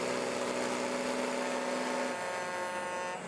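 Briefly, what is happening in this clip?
Diesel engines of farm tractors at full load pulling a weight-transfer sled. One engine holds a steady, loud drone.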